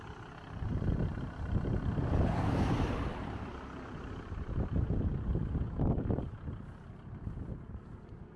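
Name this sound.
wind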